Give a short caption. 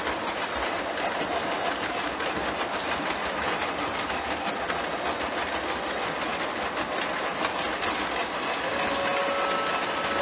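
Lionel O27 model trains running on three-rail tinplate track: a steady whirring of the electric motors and rattling of wheels over the rails.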